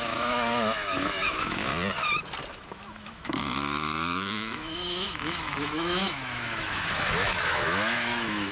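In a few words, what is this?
dirt bike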